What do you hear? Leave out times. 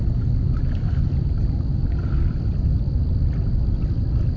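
Lakeshore outdoor ambience: a steady low rumble with scattered faint light ticks and a thin steady high tone.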